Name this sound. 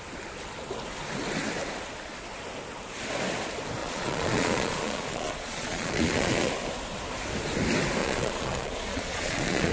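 ocean waves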